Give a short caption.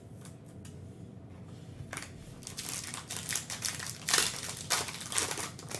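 Foil wrapper of a trading-card pack being torn open and crumpled in the hands.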